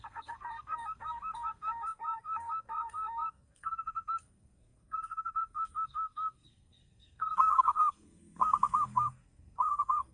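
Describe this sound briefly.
Zebra dove (perkutut) cooing: long phrases of rapid, pulsed staccato notes.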